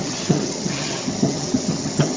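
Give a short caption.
Hands raking and rubbing crumbly, moistened buckwheat flour around a large lacquered kneading bowl: a dense, irregular patter of soft taps and rustles. This is the water-mixing (mizumawashi) stage of hand-made soba, spreading the first water through the flour.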